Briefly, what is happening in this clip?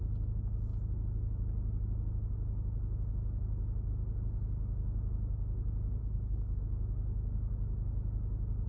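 Steady low rumble of road and engine noise inside a car's cabin while driving, with a few faint short ticks.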